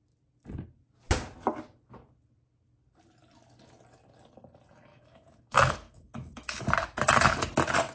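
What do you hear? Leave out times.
Kitchen handling sounds around avocado pieces and a plastic blender cup on a countertop. Scattered separate knocks and taps come first.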